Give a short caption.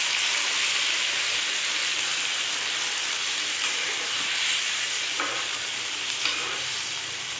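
Hilsa fish steaks coated in mustard paste sizzling loudly in hot oil in a pot.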